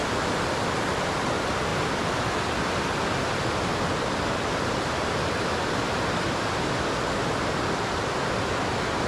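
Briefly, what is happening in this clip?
Steady rush of fast-flowing mountain water, even and unbroken.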